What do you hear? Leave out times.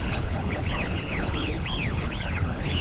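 Many birds calling at once, a dense chorus of short, overlapping calls that runs on without a break and thickens again in the latter part.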